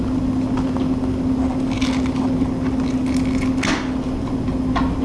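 A utility knife working a loose piece of vinyl plank flooring: faint scratching and small clicks, with one sharp snap a little before four seconds in. A steady low hum runs underneath.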